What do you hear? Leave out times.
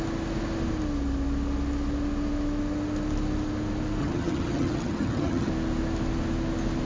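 Volvo B7TL bus's engine cooling fan whining like a vacuum cleaner (the 'hoovering' sound), heard inside the upper deck over the engine and road rumble. The whine is steady.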